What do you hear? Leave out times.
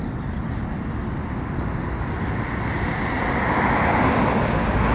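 Steady low rumble of background traffic.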